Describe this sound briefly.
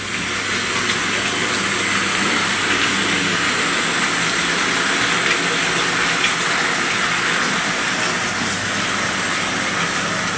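Model trains on a three-track layout starting up and running: a low hum comes in first.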